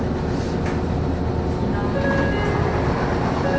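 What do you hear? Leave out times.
Electric train heard from the driver's cab: a steady hum of the train's equipment over a low rumble, with occasional sharp clicks.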